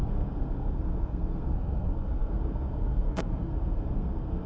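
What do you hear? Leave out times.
Road noise inside a moving car: a steady low rumble of engine and tyres.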